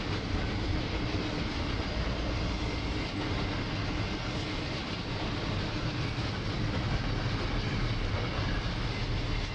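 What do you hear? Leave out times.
Double-stack intermodal container train rolling past, a steady, loud rumble of the well cars' wheels on the rails.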